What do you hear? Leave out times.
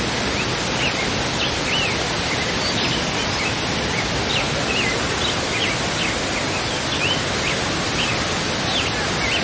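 Waterfall's steady rush of falling water, with small birds chirping in short calls scattered over it.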